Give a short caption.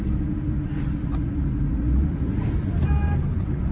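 Toyota RAV4's engine and road noise heard from inside the cabin while driving.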